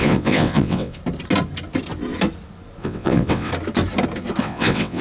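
Irregular clicks, knocks and rattles of an old power window regulator and motor assembly being tilted and worked out through the door's access hole, its parts knocking against the sheet metal, with a brief lull about halfway through.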